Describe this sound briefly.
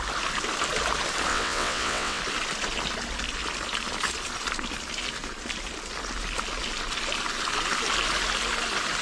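Shallow river water running and splashing steadily.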